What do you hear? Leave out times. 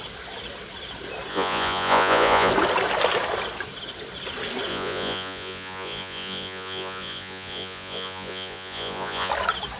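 Small waves lapping and trickling among shoreline rocks.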